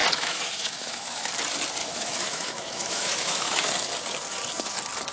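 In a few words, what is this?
skateboard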